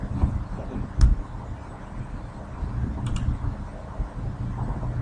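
A few sharp computer mouse clicks: one about a second in, a quick double click past the middle and another near the end, over faint low room hum.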